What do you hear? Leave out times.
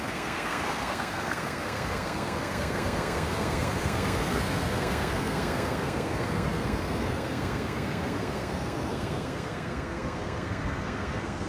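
Ocean surf washing up the beach in a steady hiss of breaking water.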